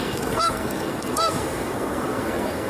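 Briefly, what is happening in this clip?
Geese honking.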